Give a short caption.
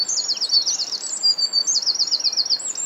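Birds singing continuously in fast trills, chirps and rapidly repeated high notes, over a soft steady background hiss.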